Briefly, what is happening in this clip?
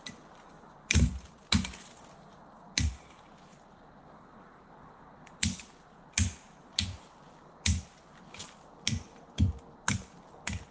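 Hatchet chopping into a sapling.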